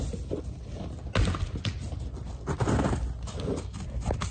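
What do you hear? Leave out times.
Scattered crunching steps in snow as a dog runs about, uneven and with no steady rhythm.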